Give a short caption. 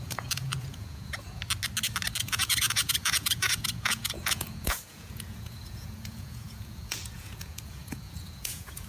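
A wooden bow drill set being handled and loaded: scattered clicks and knocks of the spindle, bow and fireboard.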